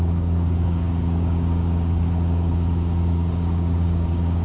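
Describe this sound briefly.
Cessna 172's engine and propeller running steadily in flight, heard from inside the cockpit as an even drone.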